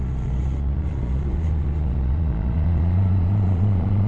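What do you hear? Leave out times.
Motorcycle engine accelerating up through the gears, its pitch rising in each gear.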